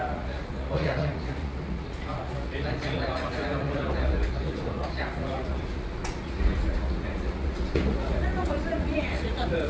富岡里, Yangmei City - In the restaurant
In the restaurant